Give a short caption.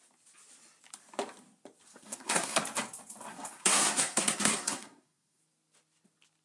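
Plastic toy train being handled and carried down carpeted stairs: its plastic parts and wheels rattle and clatter in two longer spells of clicks and knocks, with a shorter knock in between.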